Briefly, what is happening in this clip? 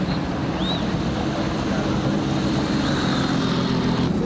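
Vintage rally cars' engines running as they drive past, over a general street noise.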